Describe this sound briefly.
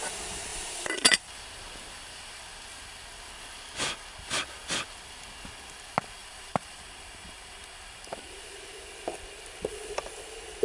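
Meat and hot stones hissing and sizzling inside a metal milk can as khorkhog is layered, a steady hiss of steam.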